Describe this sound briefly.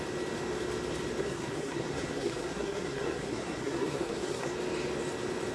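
Steady hiss with a low, even hum, like a room's background or an appliance running; no distinct handling sounds stand out.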